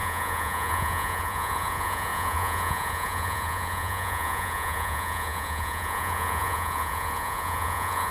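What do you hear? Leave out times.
Airflow buffeting the microphone of a harness-mounted camera during a paraglider flight: a steady low rumble of wind noise with a faint steady higher hum over it.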